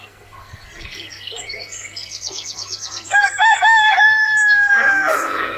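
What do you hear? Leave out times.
Farmyard bird sounds.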